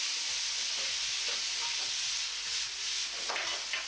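Stir-fry of beef, green beans and onion sizzling in a wok over a high gas flame, the sauce-coated food being tossed together for the final stir. A metal ladle scrapes and knocks against the wok about three times a second, over the steady hiss of frying and the low noise of the burner.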